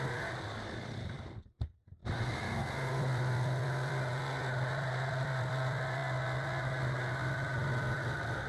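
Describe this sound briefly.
Handheld electric power tool cutting out the pet-door opening, its motor running at full speed.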